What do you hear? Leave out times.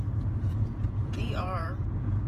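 Steady low road and engine rumble inside a moving car's cabin, with faint talking now and then.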